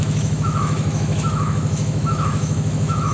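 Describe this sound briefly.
Outdoor nature ambience.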